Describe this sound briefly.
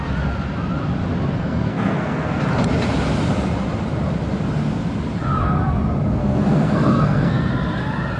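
Intamin steel roller coaster (Colossus) running its train over the track: a steady, loud rumble, with riders' screams rising and falling faintly several times.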